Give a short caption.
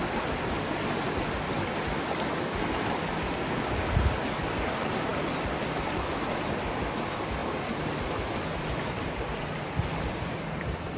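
Fast, muddy river rushing steadily over rocks and rapids.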